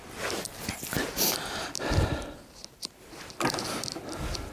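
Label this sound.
heat gun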